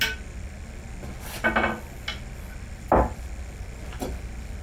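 Pool cue and balls on a billiard table: a sharp click just after the start, a short clatter about one and a half seconds in, another click, then a loud heavy knock about three seconds in and a fainter knock about a second later.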